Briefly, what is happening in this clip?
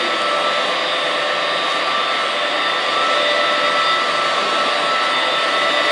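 Walk-behind concrete floor grinder running with a steady whining hum.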